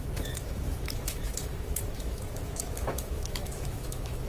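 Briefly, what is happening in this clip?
Kittens eating wet cat food from a plate: faint, irregular little clicks of lapping and chewing.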